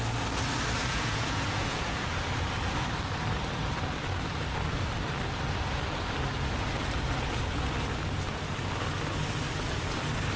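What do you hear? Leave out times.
Heavy rain falling, with road traffic passing on the wet street: a steady hiss of rain and tyres on wet tarmac.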